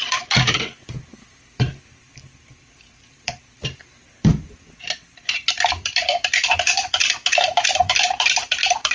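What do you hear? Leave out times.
Spoon stirring liquid dye in a small glass jar and clinking against the glass. A few scattered taps and one louder knock come first.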